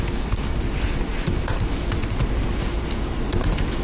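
Typing on a computer keyboard: irregular key clicks with short pauses between them, and a quicker run of keystrokes near the end.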